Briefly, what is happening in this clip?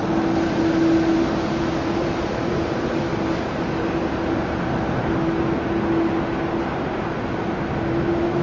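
Airbus A330-300 airliner's jet engines running steadily: a constant whine over a steady rush of noise.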